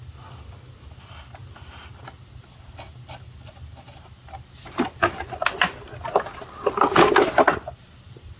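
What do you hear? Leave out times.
Hands handling the plastic base of a switched-off Hoover WindTunnel upright vacuum: soft taps and rubbing.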